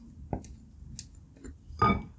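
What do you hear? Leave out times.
Scattered clinks and taps of small glass bowls and a wooden spoon against a glass mixing bowl as ingredients go in.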